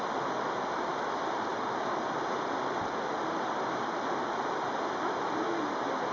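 Swift, shallow river rushing steadily over rocks and riffles.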